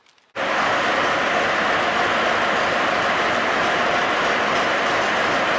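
Loud, steady rush of machinery noise and woodchips pouring as a front loader's bucket tips woodchips into a stoker boiler's fuel hopper, starting suddenly under half a second in.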